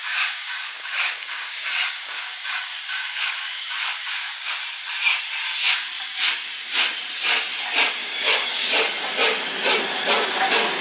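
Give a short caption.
Steam locomotive Tornado, an LNER Peppercorn A1 three-cylinder Pacific, pulling away under power with hissing steam.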